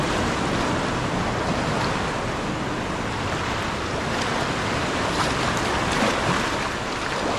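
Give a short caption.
Sea water sloshing and washing against rock cliffs around a sea kayak, with splashes from paddle strokes and wind on the microphone.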